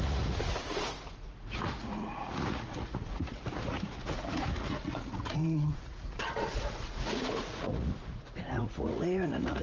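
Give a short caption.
Plastic rubbish bags and packaging crinkling and rustling as a gloved hand rummages through a dumpster, over a low rumble of wind on the microphone.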